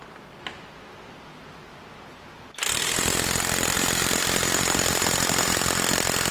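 Lagatuns brushless cordless impact wrench hammering a bolt in a torque-test rig. It starts about two and a half seconds in and runs steadily after a near-quiet pause with one faint click. In use it has a sound the tester hears as brushed, or like something scraping or rubbing inside.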